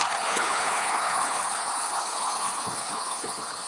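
Steady chorus of summer insects buzzing in roadside vegetation, an even high hiss with no pauses, with a few faint ticks about a split second in.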